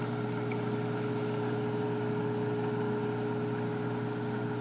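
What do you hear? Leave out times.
Steady low hum of a small electric motor running evenly, with a few faint ticks.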